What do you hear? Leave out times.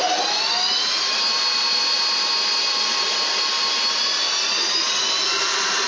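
CNC lathe spindle whining as it spins up after cycle start, turning a length of brass bar stock in the chuck.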